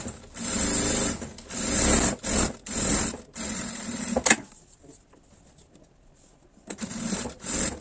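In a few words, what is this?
sewing machine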